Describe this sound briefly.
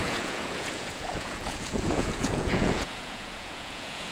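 Small surf breaking and washing up a sandy beach, with wind buffeting the microphone and scattered handling knocks during the first part.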